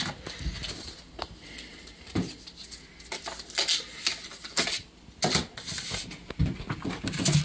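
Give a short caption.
Sublimation transfer paper rustling and crackling as it is peeled off a freshly heat-pressed wooden piece and handled, in scattered short crackles, with a few light knocks as the wooden pieces are set down on the table.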